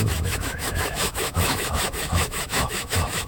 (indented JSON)
{
  "title": "cutting wood - harvesting the 'decapitated face' during the KODAMA residency",
  "date": "2009-10-20 12:34:00",
  "description": "we found a beautiful formation of wood here on a stump, and proceeded to 'extract' it by sawing it off - Recording made during KODAMA residency at La Pommerie Sept 2009",
  "latitude": "45.68",
  "longitude": "2.13",
  "altitude": "841",
  "timezone": "Europe/Berlin"
}